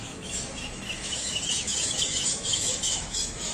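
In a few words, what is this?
parrot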